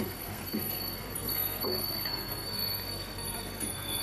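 Wooden spatula stirring prawns through a thick simmering sauce in a non-stick pan, with a few soft scrapes. Over it runs a steady high-pitched tone.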